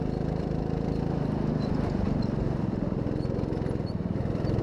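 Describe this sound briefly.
Go-kart engine running hard, heard from the driver's seat, its pitch rising and falling repeatedly as the kart speeds up and slows.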